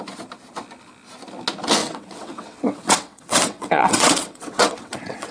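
Plastic clicks, knocks and rattles as the parts of an HP OfficeJet Pro 6978 inkjet printer are handled and tugged at, in a string of short, irregular clatters.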